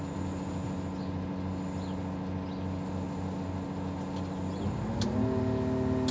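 A crane's diesel engine runs steadily, then revs up smoothly about four and a half seconds in and holds at a higher speed as the throttle is raised for the hoist. A couple of faint clicks sound just after.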